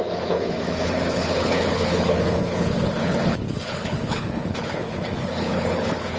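Volvo EC330B LC tracked excavator's diesel engine running steadily under load while its grapple handles scrap steel, with a few brief knocks.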